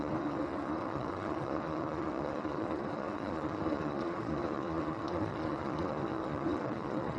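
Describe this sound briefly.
Bicycle riding along a path, recorded from a handlebar-mounted camera: continuous rolling rumble with wind on the microphone and a steady hum.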